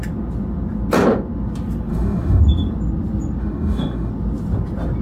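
A sharp clack about a second in, then a soft low thump, over a low steady hum.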